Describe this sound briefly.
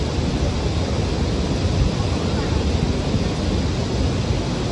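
Steady, even rush of water from an artificial waterfall pouring into a stream.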